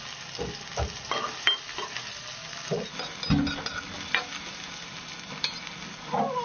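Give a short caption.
Onion and green chillies sizzling in hot oil in a metal kadhai while a spoon stirs, scraping and knocking against the pan now and then.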